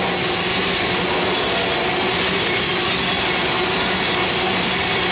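Tank cars of a freight train rolling past close by: a steady, unbroken noise of steel wheels on rail, with a few thin steady tones running through it.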